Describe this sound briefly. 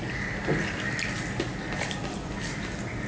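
Fingers mixing rice with mustard fish curry on a steel plate: soft wet squishing with several light, sharp clicks scattered through it.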